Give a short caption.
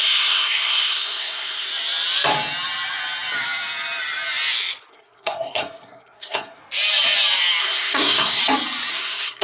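A screwdriver driving screws into a PC case's steel drive cage to mount a drive, with ratcheting mechanical noise.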